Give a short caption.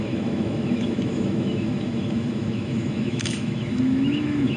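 Small birds chirping faintly over a steady low background rumble.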